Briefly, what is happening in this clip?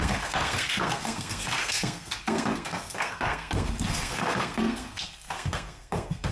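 Crumbly old brickwork being pulled down by hand, without power tools: bricks and rubble knocking and clattering in quick, irregular knocks.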